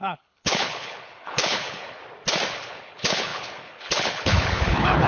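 Rifle fired rapidly, five shots a little under a second apart, each echoing. About four and a half seconds in comes a heavier blast with a deep rumble: the Tannerite-packed safe exploding.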